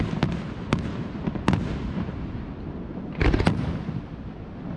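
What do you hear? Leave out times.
Aerial fireworks shells bursting in a dense, continuous barrage of rapid bangs, opening with a sudden loud burst.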